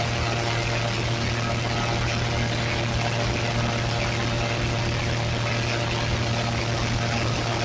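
Airboat's engine and rear air propeller running at a steady cruise: a loud, even drone with a deep hum and a hiss of rushing air over it.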